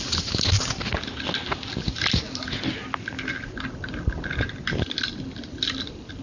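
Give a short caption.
Matchbox die-cast toy cars pushed by hand along a wooden ledge: the small wheels roll and scrape over the wood grain in irregular crunchy rasps and clicks.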